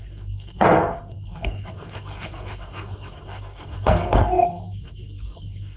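Kitchenware knocking: one sharp knock about a second in and a couple more at about four seconds, with faint background between.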